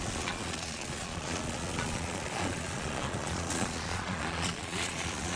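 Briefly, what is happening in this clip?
A small boat's hull scraping and crunching over a gravel road as it is dragged on a chain behind a truck, with a low rumble underneath.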